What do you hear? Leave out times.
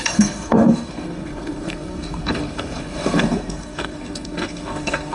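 People eating from porcelain bowls with chopsticks: slurping and chewing in irregular bursts.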